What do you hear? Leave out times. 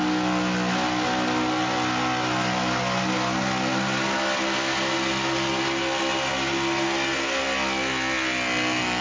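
Pickup truck engine at full throttle pulling a weight-transfer sled.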